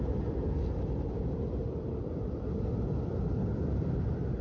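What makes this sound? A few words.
rumble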